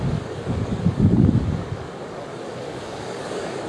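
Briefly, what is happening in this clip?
Small waves washing among seaweed-covered shore rocks, a steady rushing wash.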